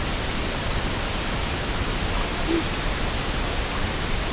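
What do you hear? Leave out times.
Outdoor ambience.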